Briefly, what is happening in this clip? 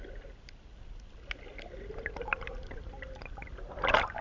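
Water sounds heard through an underwater camera just below the surface.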